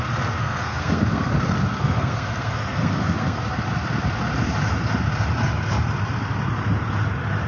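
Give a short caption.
Engine of a pneumatic-tyred road roller running steadily as the roller drives over fresh asphalt, a constant low hum.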